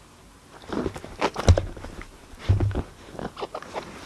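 Miniature dachshund moving about on carpet close to the microphone: a run of soft scuffs and clicks starting about half a second in, with two heavier low thumps near the middle.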